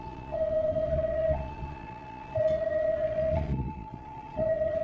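Railway level-crossing warning alarm sounding its two-tone signal, alternating between a higher and a lower tone about once a second, the lower tone much louder, warning that a train is approaching. A low rumble runs underneath.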